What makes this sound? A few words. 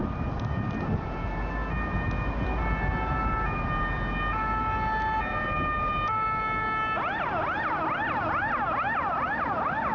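siren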